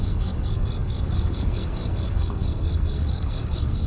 Soundscapes > Urban
AMBSea-Summer Early Morning, Intracoastal Wateray shoreline, nearby bridge traffic, waves lapping, birds, insects, 6AM QCF Gulf Shores Alabama Zoom F3 with LCT 440 Pure
Early morning along the Intracoastal Waterway, Gulf Shores, Alabama. Distant bridge traffic, water lapping, birds, insects, 6:00AM
birdsong, bridge, crickets, field-recording, insects, intracoastal-waterway, morning, summer, traffic